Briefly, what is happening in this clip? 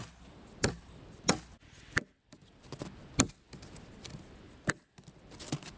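Axe chopping into a felled log to buck it through.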